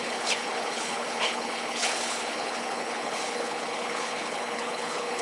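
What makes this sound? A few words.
hand tools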